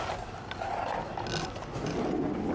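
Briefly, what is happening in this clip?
The folding tiller of a Carryon GB-120 mobility scooter being handled and rocked by hand, giving light mechanical clicks and rattles.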